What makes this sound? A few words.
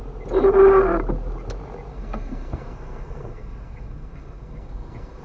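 windscreen wiper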